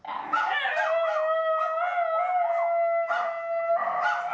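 A basenji and a miniature Australian shepherd howling together. One long held howl runs under a second, wavering yodel-like voice, and it breaks into short yelps about three seconds in and again near the end.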